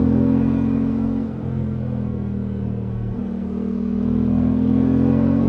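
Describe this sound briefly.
Aprilia Tuono 660's parallel-twin engine under way, heard from the rider's seat, its revs climbing and falling repeatedly with several sudden drops in pitch as the bike accelerates and slows along the lane.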